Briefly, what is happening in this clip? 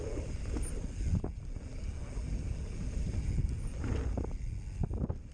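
Mountain bike ridden fast down a dirt trail: continuous tyre rumble and wind on the microphone, with frequent knocks and rattles from the bike over bumps and landings.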